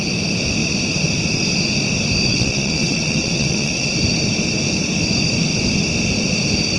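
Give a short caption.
Night insect chorus of crickets or katydids: a steady, high-pitched trilling drone that holds without a break, over a low steady rumble.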